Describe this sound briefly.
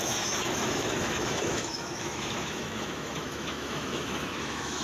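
Diesel lorries driving past on a dirt road, engines running.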